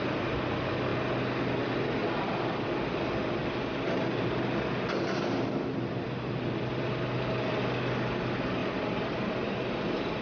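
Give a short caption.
Steady machinery hum and noise filling a large factory hall.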